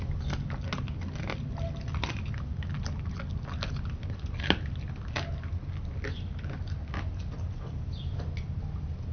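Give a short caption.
German Shepherd mix chewing and crunching raw dog food.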